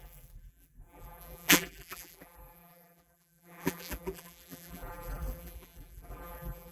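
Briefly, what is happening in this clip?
Splitting axe chopping into willow firewood rounds.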